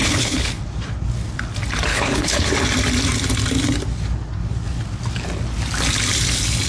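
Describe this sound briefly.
Soapy sponges being squeezed, sudsy liquid running and trickling out.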